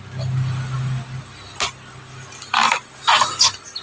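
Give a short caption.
Paper and cardboard being handled.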